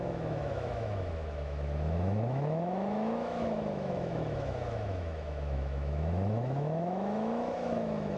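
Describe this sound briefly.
2016 Chevrolet Corvette Stingray Z51's 6.2-litre LT1 V8 idling.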